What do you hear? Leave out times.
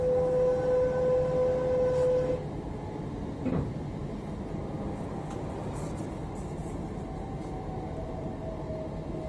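Running noise of a passenger train heard from inside the carriage: a steady rumble.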